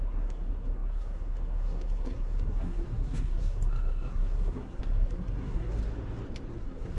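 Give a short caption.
Cargo truck's diesel engine and road noise heard from inside the cab while driving, a steady low rumble with scattered rattles and clicks.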